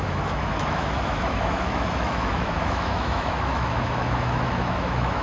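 Road traffic from the street below, a steady low rumble of passing cars with no single vehicle standing out.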